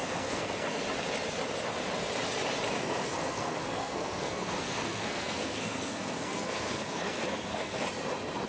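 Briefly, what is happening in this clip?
Cars of a manifest freight train rolling past close by: a steady rumble and rattle of steel wheels on the rails, with a run of repeated clacks over the rail joints.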